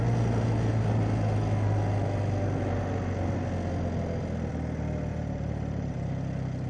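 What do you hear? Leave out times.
Motorcycle engine heard from the bike itself while riding, pulling up through the gears.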